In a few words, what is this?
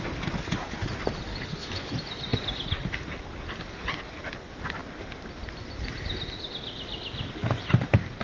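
horse hooves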